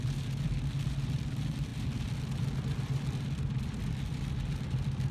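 A car driving on a rain-soaked road, heard from inside the cabin: a steady low engine and road hum with the hiss of tyres on wet pavement.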